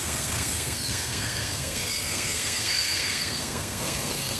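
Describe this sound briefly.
Loaded coal hopper cars of a freight train rolling steadily past: a continuous rumble of steel wheels on rail, with high-pitched wheel squeals coming and going.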